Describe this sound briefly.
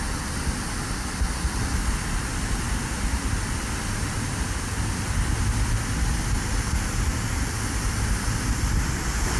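Illuminated park fountain's tall central jet and ring of smaller spouts splashing into the pool, a steady rush of water.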